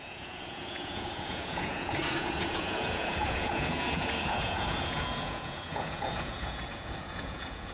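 A tram passes close by. Its wheels clatter over rail joints and points in a series of sharp knocks, over a high whine. The sound swells to a peak in the middle, then fades away.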